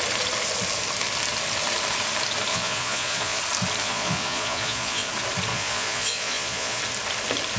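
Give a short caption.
Risotto rice hitting a hot oiled pan with shallots and sizzling as it toasts, stirred with a wooden spatula whose strokes scrape through the grains.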